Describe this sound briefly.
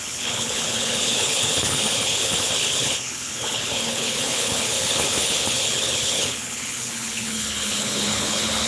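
Water gushing out of a broken sewer service pipe and splashing into the flooded excavation, a steady hiss. The line is being flushed with a hose to clear a blockage of hardened grease and waste.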